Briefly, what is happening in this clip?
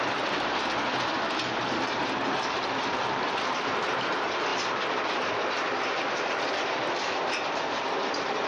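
Stainless steel french fry production line running: a steady mechanical rattle and clatter from its motors and conveyors, with many small clicks.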